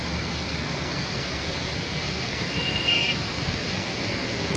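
Steady rain mixed with city traffic on wet roads below, an even hiss with a low rumble of vehicles. A brief high tone sounds about three seconds in.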